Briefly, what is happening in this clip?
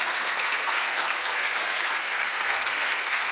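Studio audience applauding, a steady dense clapping.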